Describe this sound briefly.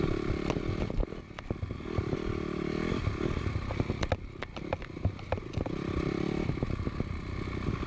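Off-road motorcycle engine running.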